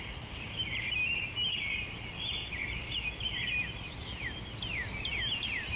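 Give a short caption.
Dawn chorus of many songbirds, with short chirps and quick downward-slurred notes overlapping continuously over a faint steady low background rumble.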